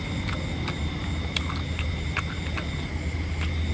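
Scattered short clicks and smacks of a person chewing and eating prawns, over a steady low rumble and a thin, steady high tone.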